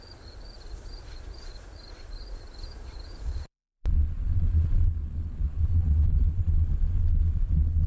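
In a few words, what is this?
wind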